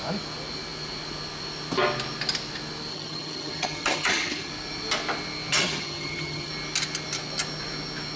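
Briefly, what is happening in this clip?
Hand ratchet wrench clicking through a quick run of strokes as the upper mounting bolts of an EXOSLED ski conversion are tightened.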